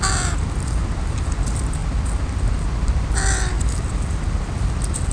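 A young crow giving two short caws about three seconds apart.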